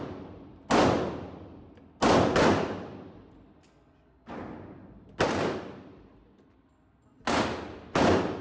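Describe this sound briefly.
9mm pistol fired shot by shot at an indoor range.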